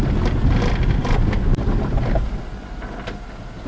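Suzuki Carry DD51 mini truck's small three-cylinder engine and road noise heard from inside the cab while driving, a heavy low rumble. About two and a half seconds in it drops away as the truck slows to a stop.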